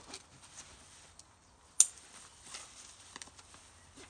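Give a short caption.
Side-release buckle clips on a Berghaus Trailhead 65 rucksack being fastened.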